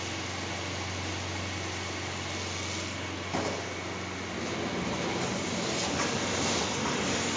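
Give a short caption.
Commercial gas wok burner running at high flame while chicken pieces sizzle in the wok, a metal ladle scraping and knocking against the pan.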